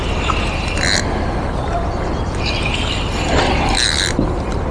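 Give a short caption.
Fishing reel being wound in several short bursts, with scattered clicks.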